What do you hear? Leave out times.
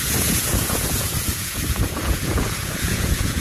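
Strong gale buffeting the microphone in gusts, over the rush of heavy storm surf breaking against a sea wall.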